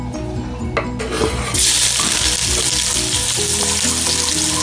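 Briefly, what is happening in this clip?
Onions sizzling in hot oil in a pot.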